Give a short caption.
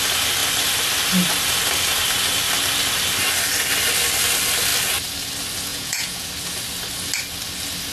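Hanwoo striploin sizzling on an electric griddle.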